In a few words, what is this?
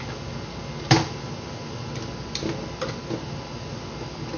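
tap and dishes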